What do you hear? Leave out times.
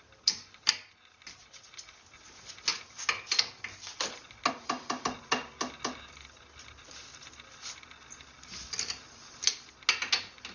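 A socket wrench clinks against metal as lug nuts are loosened on a wheel adapter bolted to a car's rear hub.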